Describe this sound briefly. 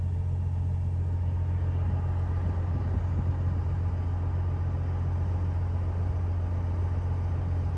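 A truck engine running steadily, heard from inside the cab as a loud low drone.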